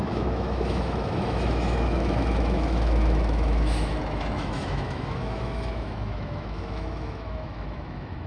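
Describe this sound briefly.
Diesel engine of a ready-mix concrete mixer truck pulling through traffic, its note climbing slowly as it accelerates.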